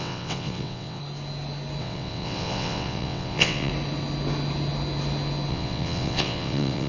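Extrusion blow molding machine running with a steady hum and a faint high whine, with a few sharp clicks, the loudest about three and a half seconds in.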